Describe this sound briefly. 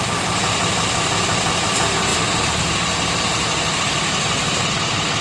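Tow truck engine idling steadily.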